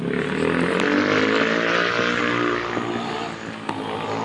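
A motor vehicle passing close by: its engine note rises in pitch and loudness over the first second or so, then levels off and fades as it goes on.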